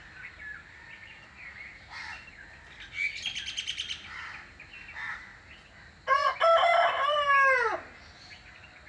Soundscapes > Other
AMB-Morning,Rooster,Closeup,Crow,OtherBirds-Satungal,Kathmandu,Nepal-12Jul2025-0504H
Morning ambience with rooster, crow, and other birds recorded with iPhone 14 internal microphone. Recorded in Satungal, Kathmandu, Nepal.